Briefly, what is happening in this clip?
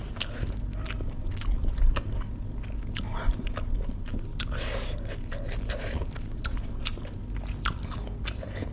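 Close-miked eating sounds: wet chewing and mouth clicks from someone eating rice and dal by hand, with crunchy bites scattered throughout, over a steady low hum.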